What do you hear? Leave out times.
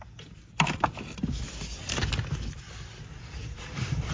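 Gloved hands twisting and pulling a plastic brake-pedal sensor out of its mount on the pedal box: a few sharp clicks and the rustle and scrape of gloves against plastic and wiring.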